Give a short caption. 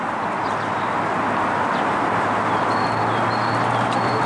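Outdoor park ambience: a steady background rush.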